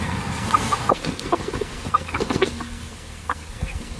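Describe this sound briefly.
A flock of young red broiler chickens clucking and peeping in short, irregular calls.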